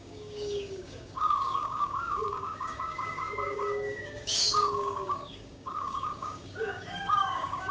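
Caged zebra doves (perkutut) cooing: repeated rapid, stuttering phrases, answered by lower, softer coos from a second dove. A short, sharp high-pitched sound about halfway through.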